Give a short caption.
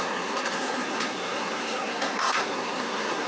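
A handful of sharp metal knocks and clinks as a CB radio's opened metal chassis is handled and set down on the bench.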